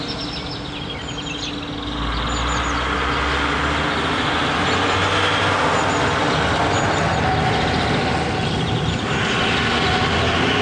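Outdoor ambience under a thunderstorm: birds chirping, then a rush of noise with a low rumble that builds to a peak about five seconds in and swells again near the end.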